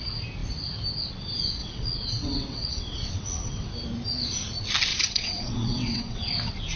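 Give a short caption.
Small birds chirping, many short quick calls repeating throughout over a low background rumble.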